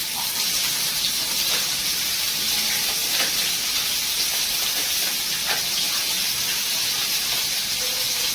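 Steady hiss with a few faint crinkles and clicks as the plastic wrapper is peeled off a processed cheese slice.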